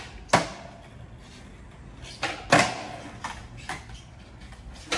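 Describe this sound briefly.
Skateboard on a concrete floor: a string of sharp wooden clacks from the tail popping and the board landing, often in quick pairs, each with a short echo off the concrete walls of an underground parking garage.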